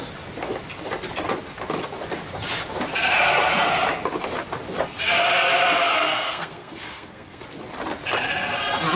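Sheep bleating, about four long bleats, with short knocks and rustling between them.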